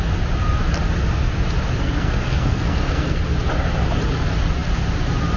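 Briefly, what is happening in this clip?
Steady low rumble of road traffic, unbroken, with an even hiss above it.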